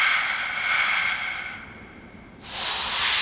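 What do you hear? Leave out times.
Forceful karate breathing.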